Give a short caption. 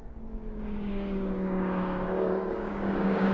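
Shelby Super Snake F-150's supercharged V8 accelerating hard.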